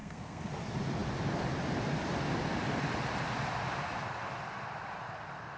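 Alstom Citadis Dualis electric tram-train passing by: wheels rolling on the rails, rising to its loudest about one and a half to two and a half seconds in, then fading as it moves away.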